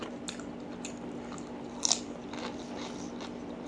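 Close-miked chewing of a crispy cracker: a run of crisp crunches, the loudest about two seconds in, under a faint steady hum.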